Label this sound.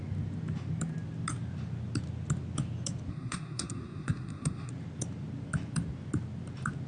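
computer keyboard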